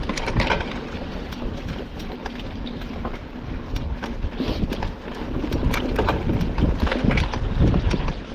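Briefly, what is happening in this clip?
Mountain bike ridden in a cross-country marathon over rough ground: wind buffeting the microphone and tyre noise, with scattered rattling clicks from the bike.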